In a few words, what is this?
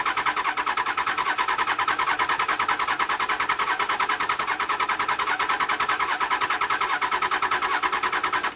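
diesel engine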